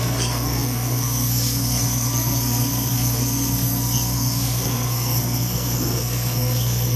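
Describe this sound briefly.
Dimension RxL clinical chemistry analyzer running: a steady low machine hum with a faint steady high whine above it.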